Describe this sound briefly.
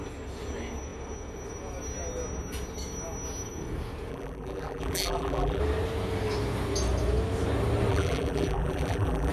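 Inside a city transit bus on the move: a low engine and drivetrain rumble with a whine that rises and falls as the bus speeds up and slows, and occasional knocks and rattles from the body.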